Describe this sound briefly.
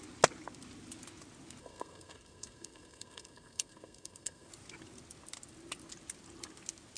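Open wood campfire crackling.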